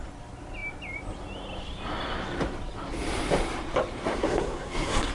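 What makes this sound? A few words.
footsteps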